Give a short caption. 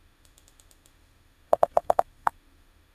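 Computer keyboard typing.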